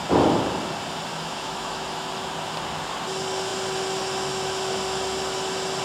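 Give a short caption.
A steady single-pitched hum under faint room noise, with scattered knocks and clicks.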